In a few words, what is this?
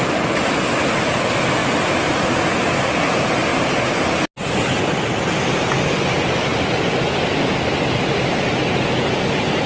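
waterfall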